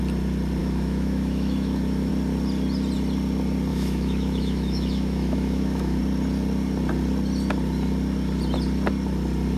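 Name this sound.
generator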